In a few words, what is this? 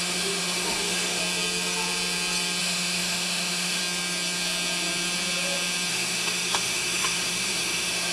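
air compressor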